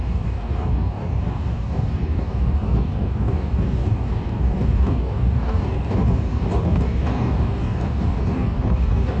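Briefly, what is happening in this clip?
Odakyu Enoshima Line electric commuter train running, heard from inside the front car: a steady low rumble, with the wheels clicking over rail joints now and then.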